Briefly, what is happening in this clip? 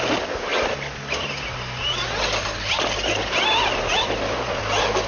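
Radio-controlled monster truck running a freestyle course, its motor whining and tyres scrabbling over the dirt in repeated surges, with a few sharp knocks.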